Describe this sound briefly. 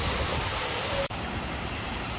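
Indoor waterfall in the Cloud Forest dome, a steady rush of falling water and spray.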